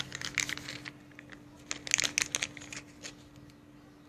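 Small clear plastic zip bag of toy building-block pieces crinkling as it is handled, in two bouts of about a second each, dying away a little over three seconds in.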